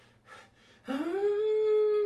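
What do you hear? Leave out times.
Two long wolf howls, each rising, held steady and falling away, after a few short vocal sounds.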